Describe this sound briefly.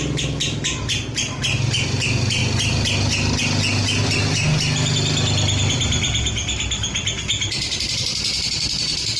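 Fischer's lovebird giving a long 'ngekek' chatter.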